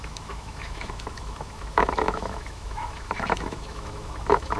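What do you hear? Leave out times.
Kayak paddling.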